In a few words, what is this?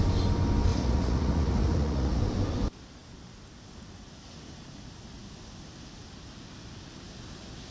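ocean surf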